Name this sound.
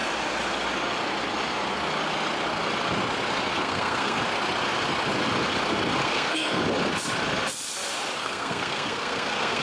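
fire engine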